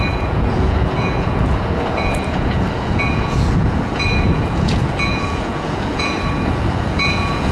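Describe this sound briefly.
Metra Electric bilevel electric train arriving at the platform, getting louder as it comes in.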